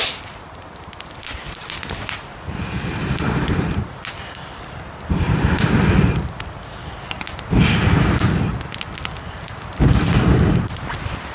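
A person blows on a campfire of kindling in four long breaths to get it going, while the burning wood crackles and pops with sharp snaps.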